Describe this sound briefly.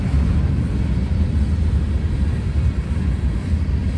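Freight train cars, bulkhead flatcars and gondolas, rolling past: a steady low rumble of steel wheels on the rails.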